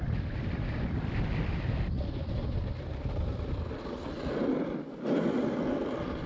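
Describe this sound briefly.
Wind buffeting the microphone as a snowboard carves across firm, wind-packed snow under a traction kite, with the board's edge scraping the crust.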